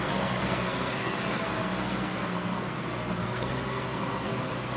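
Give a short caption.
Kubota M6040SU tractor's four-cylinder diesel engine running under load as it pushes mud with its front blade.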